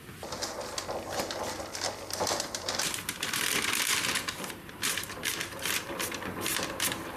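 A sheet of paper crinkling and crackling in irregular crisp bursts as it is folded and tipped to slide chopped basil into the pot, loudest about halfway through.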